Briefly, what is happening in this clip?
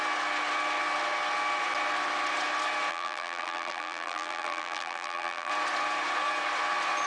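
Massey Ferguson 3085 tractor running steadily under load while pulling an Amazone Catros 3001 disc harrow through soil: a constant mechanical drone with a steady whine over it.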